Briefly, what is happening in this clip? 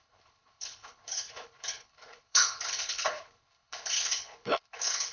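Ratchet wrench driving a bolt into the steel frame of a rear-engine riding mower.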